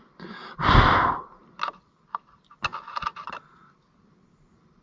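A loud sigh about a second in, then a few light metallic clicks and scrapes from a screwdriver working at the breaker points inside the open distributor.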